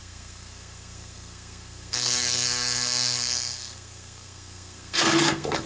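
Steady mains hum on the old videotape's sound track. About two seconds in, a steady pitched tone with a buzzy edge sounds for about a second and a half and fades. Near the end, a short loud sound comes and goes.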